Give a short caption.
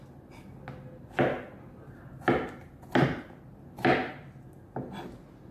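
Kitchen knife slicing a vegetable on a plastic cutting board: single sharp knocks of the blade on the board at irregular intervals.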